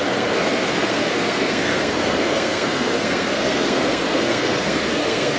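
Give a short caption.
A small brook pouring over a low concrete weir into a churning pool: a steady rush of falling water.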